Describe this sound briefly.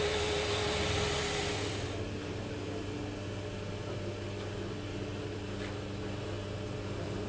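Workshop machinery running.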